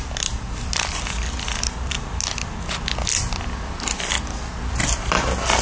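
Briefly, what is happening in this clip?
Clear plastic packaging crinkling and rustling as a small zip bag and a plastic-wrapped flashlight are handled, with irregular crackles and small handling clicks.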